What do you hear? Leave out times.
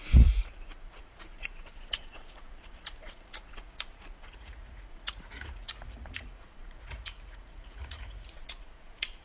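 Close-miked chewing of a mouthful of boiled pork, kimchi and rice, with many short wet mouth clicks and smacks.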